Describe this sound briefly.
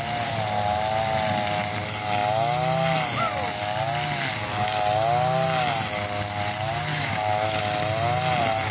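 Shindaiwa 2620 two-stroke string trimmer running at high revs as it cuts through tall grass.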